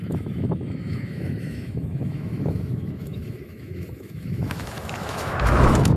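Electric unicycle's tyre rolling over a gravel path, with low wind rumble on the microphone and small ticks of grit. Near the end a rising whooshing rush of noise builds and peaks.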